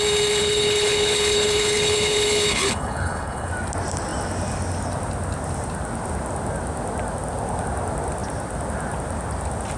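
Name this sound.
electric motor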